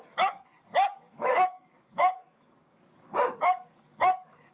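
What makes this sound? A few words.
dog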